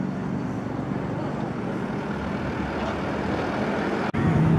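Street traffic with engines running, a steady low engine hum. There is a brief dropout near the end, after which the hum is louder.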